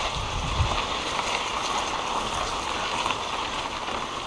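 Mountain bike rolling along an overgrown grassy trail: a steady hiss of tyres and brushing grass, with a few low thumps from bumps in the first second.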